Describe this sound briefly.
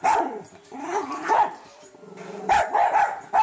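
Several small dogs barking in rapid bursts as they play-fight, with lower growling between the barks; the barking eases off for a moment a few times before starting up again.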